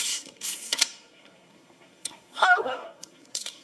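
Close-up wet chewing and biting of a sauce-covered boiled shrimp in the first second. About two and a half seconds in comes a brief high vocal sound sliding down in pitch, the loudest sound, followed by a few small clicks.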